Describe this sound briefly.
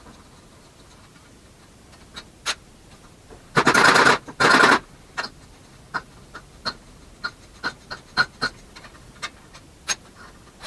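Hand tools and metal engine parts clicking and clinking on a steel workbench while a Predator 224cc engine is taken apart.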